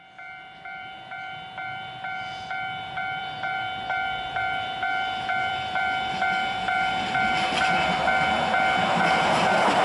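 Railway level-crossing warning bell ringing steadily, about two strokes a second, each stroke a clear ding that fades. From about seven and a half seconds in, the running noise of an approaching red-and-cream Kotoden electric train grows louder and covers it, and the bell stops near the end as the train passes.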